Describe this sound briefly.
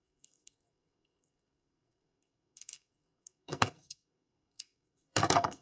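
Sewing supplies being handled on a stone countertop while a spool of black thread is fetched: about half a dozen short clicks and knocks.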